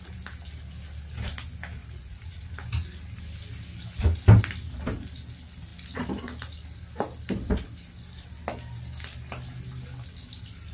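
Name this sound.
frying food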